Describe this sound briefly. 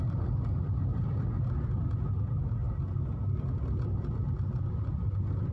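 Car driving on a city road, heard from inside the cabin: a steady low engine and road-noise rumble.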